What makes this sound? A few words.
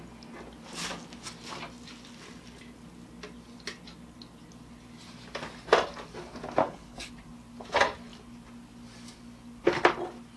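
metal parts handling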